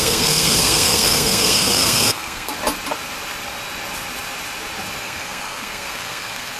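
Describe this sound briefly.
Mushroom slices sizzling hard in olive oil in a very hot nonstick pan, a steady hiss.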